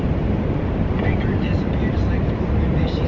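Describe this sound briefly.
Steady low rumble of city background noise, with a few faint, brief voices now and then.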